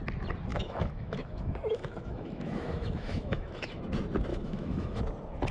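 Irregular footsteps and knocks on stone paving, heard over a steady low rumble from a moving handheld action camera.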